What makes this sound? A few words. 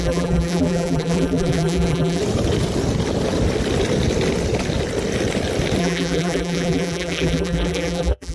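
suitcase wheels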